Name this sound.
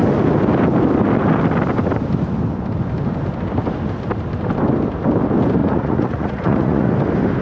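wind noise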